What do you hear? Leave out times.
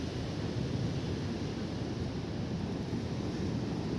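Steady roar of floodwater pouring out through a dam's spillway.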